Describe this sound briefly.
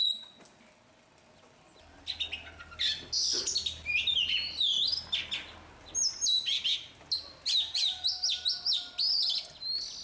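Oriental magpie-robin singing: bouts of loud, varied, quick whistled phrases, many sliding down in pitch, broken by short pauses.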